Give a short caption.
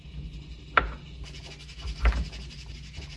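Kitchen cooking prep: irregular clinks and knocks of utensils against dishes and pots.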